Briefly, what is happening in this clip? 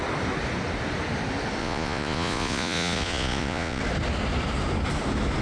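Road traffic on a city street.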